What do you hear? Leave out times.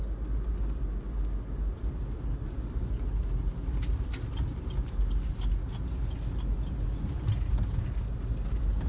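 Vehicle driving along a snow-covered track, heard from inside the cab: a steady low rumble of engine and tyres, with a few brief knocks and rattles.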